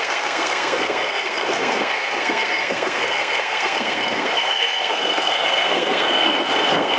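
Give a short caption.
Tractor engine running steadily as it tows a fishing boat up the beach on a rope, with men's voices and breaking surf mixed in.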